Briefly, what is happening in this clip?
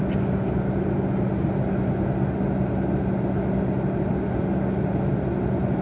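Cabin noise of a McDonnell Douglas MD-88 in flight, heard from inside the cabin: its tail-mounted Pratt & Whitney JT8D engines give a steady low hum under a constant rush of airflow.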